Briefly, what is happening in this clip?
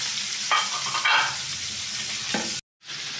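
Paneer cubes sizzling as they fry in butter in a non-stick pan, with a spatula knocking and scraping against the pan a few times.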